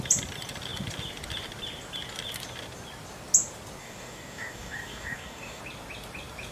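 Songbirds calling: runs of quick repeated notes and two sharp high chirps, the louder one about three and a half seconds in, over a steady hiss of outdoor background noise.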